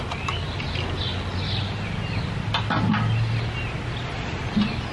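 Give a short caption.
A few sharp metallic clicks and clinks as the machine's mechanism is taken apart by hand.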